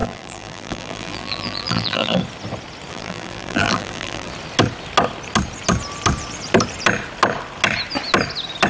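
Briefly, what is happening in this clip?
Claw hammer driving nails into rough wooden planks.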